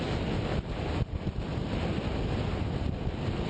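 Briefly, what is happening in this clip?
Steady wind rushing over the microphone of a camera on a moving motorcycle, with engine and road noise blended in beneath and a few brief dips.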